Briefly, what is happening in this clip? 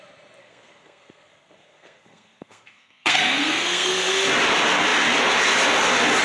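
Stainless-steel electric hand dryer. A falling motor whine dies away.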